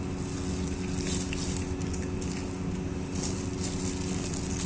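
A clear plastic bag rustling briefly a few times as a hand rummages in it, over a steady low mechanical hum.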